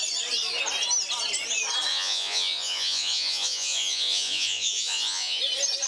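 Oriental magpie-robin (kacer) singing without a break: a dense, rapid run of varied high whistles and chirps.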